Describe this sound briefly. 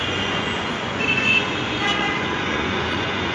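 Dense city road traffic.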